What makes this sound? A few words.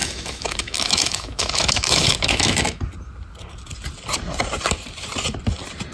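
foil card wrapper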